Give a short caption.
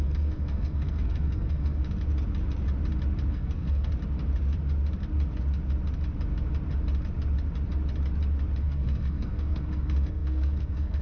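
Steady low rumble and hum of a freight locomotive heard from inside the driver's cab, unchanging throughout.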